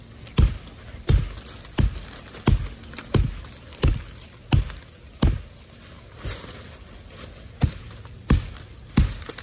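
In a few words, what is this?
axe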